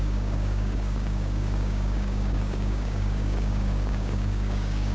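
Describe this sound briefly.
Steady low hum with an even hiss and a few faint clicks: the background noise of an old film soundtrack between lines of narration.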